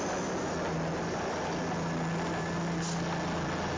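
Tank moving along a gravel track, its engine running with a steady low hum under dense mechanical noise.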